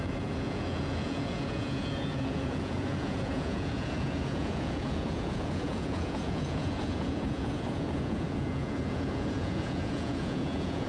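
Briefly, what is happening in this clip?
Freight train of autorack cars rolling past close by: a steady, loud rumble and clatter of steel wheels on the rails.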